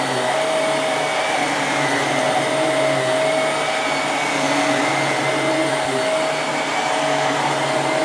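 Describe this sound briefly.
Hoover bagless upright vacuum cleaner running steadily, a whining motor with its brush roll spinning as it is pushed back and forth over a shag carpet.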